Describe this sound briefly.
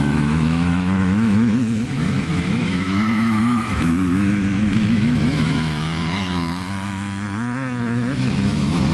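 Several vintage motocross motorcycles racing at once, their engines revving up and dropping back over and over as the riders accelerate, shift and ease off for the turns.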